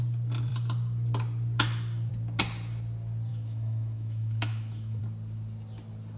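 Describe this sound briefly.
Sharp, irregular clicks and taps of small metal parts on a Mossberg 535 pump shotgun as the shell stop is fitted back into the receiver by hand.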